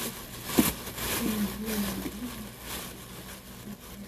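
Thin plastic shopping bag rustling and crinkling as hands work at its knot to undo it, with a short knock about a second in.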